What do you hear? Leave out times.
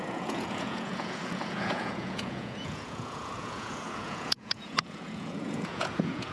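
Riding a bicycle along a path beside a road: a rushing noise of wind and traffic, with cars passing and sharp knocks and clicks from the ride.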